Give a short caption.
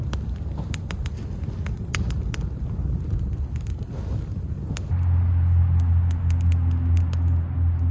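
Campfire burning wood, crackling with sharp, irregular pops.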